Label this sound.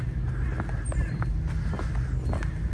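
footsteps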